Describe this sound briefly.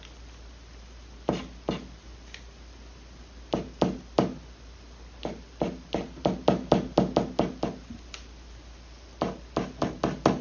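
Charcoal stick striking the paper in quick, hard strokes against a wooden drawing board, heard as sharp knocks in bursts.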